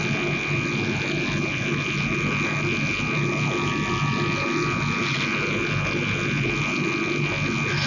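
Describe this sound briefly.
A steady faint buzz with a few held high tones running evenly underneath.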